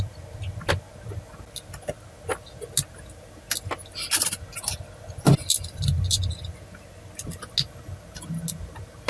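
Scattered light clicks and taps of hand work with small tools and components over an open circuit board, with one sharper click about five seconds in.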